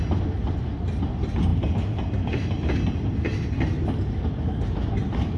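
Empty log cars of a freight train rolling past without slowing: a steady low rumble of steel wheels on the rails, with repeated clicks as the wheels cross rail joints.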